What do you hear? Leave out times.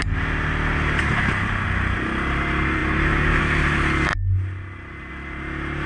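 CFMOTO CForce 500S ATV's single-cylinder engine running under throttle, the revs rising and falling. There are two sharp knocks.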